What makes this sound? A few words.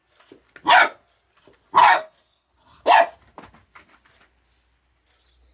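dog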